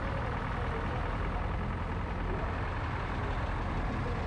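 A 1952 Fordson Major's 3.6-litre four-cylinder diesel engine running steadily and loudly as the tractor drives slowly past at close range.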